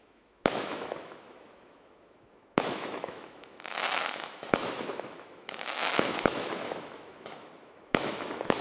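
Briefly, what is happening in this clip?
Fireworks display.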